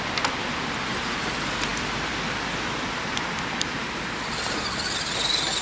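Axial SCX10 RC crawler truck driving over dry leaf litter, with a few sharp crackles from leaves and twigs under its tyres. Near the end, as it passes close, a high whine rises from its electric motor and gears, over a steady hiss of outdoor noise.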